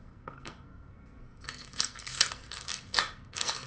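Trading cards and their packaging being handled by hand: a run of crinkling and rustling that starts a little under two seconds in.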